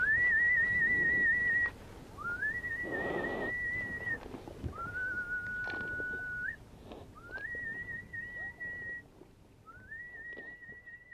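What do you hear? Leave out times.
A person whistling a slow tune of long notes, each sliding up into a held, wavering high note, with a lower, flatter note about every third.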